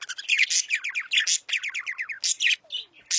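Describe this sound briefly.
Many caged birds chirping and squawking at once: a dense, high-pitched chatter of overlapping short calls with only brief pauses.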